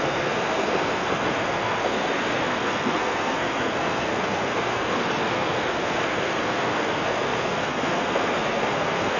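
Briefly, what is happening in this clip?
Steady, even rush of flowing water from a river and waterfall.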